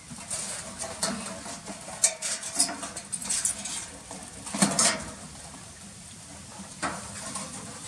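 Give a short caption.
Irregular rustling, scraping and clinking as hands dig into a black container wrapped in a plastic bag to lift out a grilled chicken.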